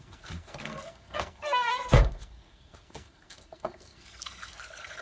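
A short animal call about one and a half seconds in, a heavy thud just after it, then water running steadily into a container from near the end.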